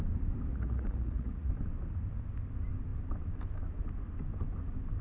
Unnamed Road, Lithuania, bush and VLF
very strong wind. contact microphones placed amongs the trunks of the bush. at the same time I am recording atmospheric VLF emissions
Utenos apskritis, Lietuva, 30 May 2020, ~17:00